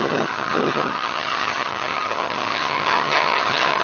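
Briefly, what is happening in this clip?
Demolition excavators tearing down a stadium's concrete and steel structure: a continuous clatter of crashing debris and scraping metal.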